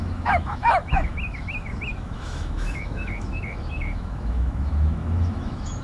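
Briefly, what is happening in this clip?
Low steady background rumble with scattered short sharp taps.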